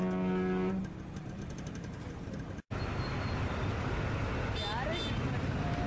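A vehicle horn sounds one steady honk for about a second, over the running engines and general noise of slow, congested road traffic. The traffic noise carries on after a cut, with a few short rising chirps near the end.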